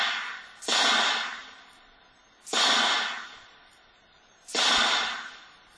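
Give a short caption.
FG-42 automatic rifle (7.92×57mm Mauser) fired from its bipod in the prone position, single shots.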